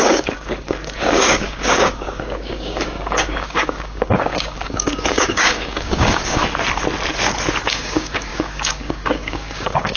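Noodles slurped up in three loud bursts within the first two seconds or so. Then close-miked wet chewing with many small smacks and clicks.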